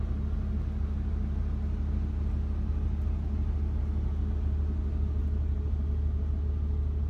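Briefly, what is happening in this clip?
A loud, steady low motor hum.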